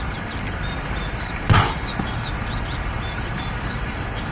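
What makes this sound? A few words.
kick pad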